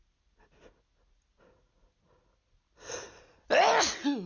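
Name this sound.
sneeze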